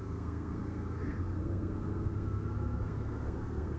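Motorcycle engine running steadily while riding at cruising speed, a low even hum with road noise.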